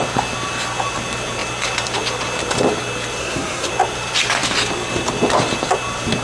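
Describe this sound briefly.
Stiff stamp-album pages being turned in a three-ring binder.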